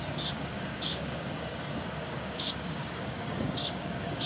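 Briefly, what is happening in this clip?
Kubota DC-105X rice combine harvester, its diesel engine running steadily as the tracked machine drives and turns.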